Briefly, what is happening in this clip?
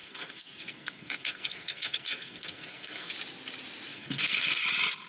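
Light metallic clicks and clinks as a car's crankshaft pulley is handled and slid onto the crankshaft nose by hand.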